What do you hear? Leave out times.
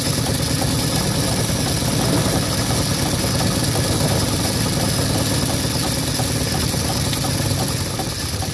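Metal lathe running steadily, its motor and gearing giving a constant hum with a high whine above it.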